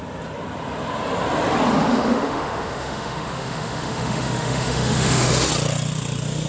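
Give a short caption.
Road traffic passing close by: cars and a box truck drive past one after another, about five separate swelling rushes of engine and tyre noise over a steady traffic hum.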